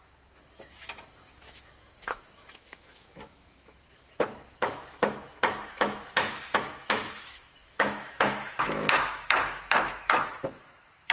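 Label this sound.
hammer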